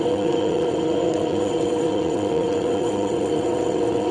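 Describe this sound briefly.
Denford Novaturn CNC lathe running a turning program, the spindle spinning while the tool cuts along a metal bar. It gives a steady hum with two strong held tones that does not change.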